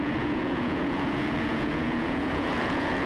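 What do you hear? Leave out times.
Suzuki RM-Z450 four-stroke motocross bike racing flat out among a pack of other motocross bikes, heard from a helmet-mounted camera: a loud, continuous engine racket with the other bikes' engines mixed in.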